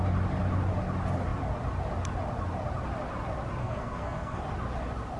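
Distant siren wailing in quick repeated up-and-down sweeps, over a low steady rumble of street traffic; both slowly fade.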